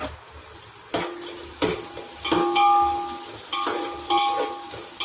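Onions sizzling as they fry in oil and ghee in a metal pot, while a spoon stirs them. From about a second in the spoon knocks against the pot about seven times, each knock leaving the pot ringing briefly.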